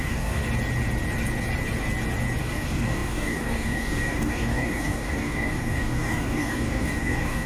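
Gas stove burner running with a steady rushing noise under grilling fish, with a thin steady high whistle throughout.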